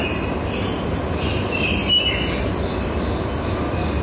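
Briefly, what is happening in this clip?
Forest ambience from the film's soundtrack played over hall speakers: a steady high insect drone with scattered bird chirps, over a low rumble of room noise.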